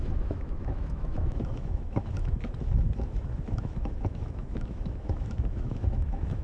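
Wind buffeting a body-worn camera's microphone while walking, a steady low rumble, with irregular light taps and clicks scattered through it.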